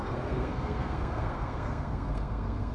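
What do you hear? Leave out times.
City street traffic heard from a moving bicycle: cars passing and a steady low engine hum.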